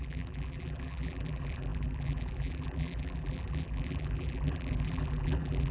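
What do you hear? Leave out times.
Small-block Chevy 415 cubic-inch stroker V8 running on an engine dyno: a steady, deep rumble that grows slightly louder.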